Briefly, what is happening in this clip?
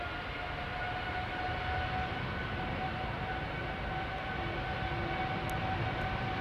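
Boeing 777-300 jet engines spooling up as thrust is increased.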